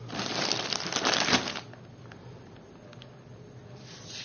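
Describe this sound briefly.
Packaging crinkling and rustling in about six irregular bursts: a paper shipping bag and the plastic wrapper of a diaper pack being handled and opened.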